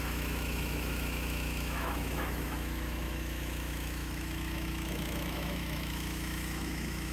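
Pressure washer running steadily: a small engine's even drone with the hiss of the water spray over it.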